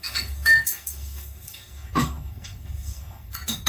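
Metal spoons and chopsticks clinking and scraping against ceramic bowls and cups at a meal, with two sharp ringing clinks near the end.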